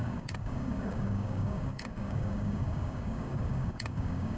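A computer mouse clicking four times: single sharp clicks a second or two apart, over a low steady hum.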